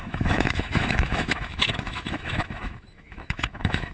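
Scraping, rubbing and knocking of a head-mounted action camera being pulled off and handled, right against its microphone; the handling eases off about three seconds in, with two sharp knocks near the end.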